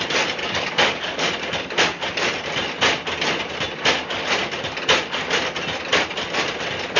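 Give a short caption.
Electric multi-pestle pounding mill, its row of pestles dropping into mortars of red pepper: a steady, rhythmic clatter of knocks that sounds like a train running.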